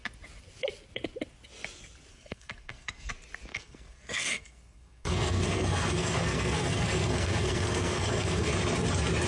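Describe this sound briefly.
Scattered sharp clicks and a few short squeaks.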